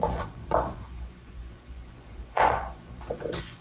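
A four-sided game die rolled onto a table: a few light knocks, then one sharp clack about two and a half seconds in, with a few small clicks after it.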